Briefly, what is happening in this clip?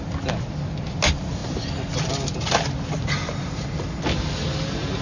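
Chevrolet's electric power window motor running, over a low steady hum.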